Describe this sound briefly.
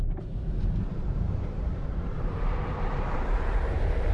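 Wind rush and road noise at highway speed, picked up by a camera outside a BMW X5 towing a car trailer.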